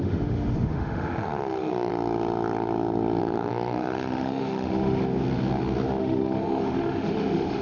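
Speedway motorcycles' 500 cc single-cylinder engines running hard on the track. About a second in the engine note dips in pitch, then holds fairly steady.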